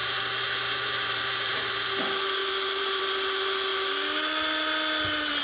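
Cordless drill boring a pin hole into the steel nose of an LS engine's crankshaft through a drill guide, a steady drill whine under load. Its pitch drops a little about four and a half seconds in as the motor slows in the cut.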